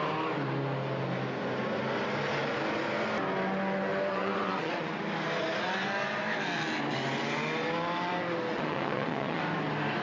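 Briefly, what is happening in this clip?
Several banger racing cars (old saloon cars) racing round a shale oval at once, their engines revving up and down over each other in a steady din.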